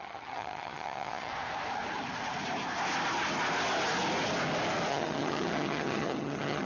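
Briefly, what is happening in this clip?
US Navy F/A-18 Hornet jet taking off and climbing away, a loud jet roar with crackle.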